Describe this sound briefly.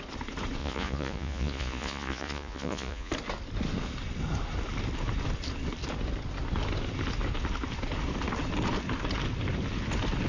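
Mountain bike descending rough singletrack at speed: a steady deep rumble of wind buffeting the action-camera microphone, dotted with rattles and knocks from the bike over roots and bumps.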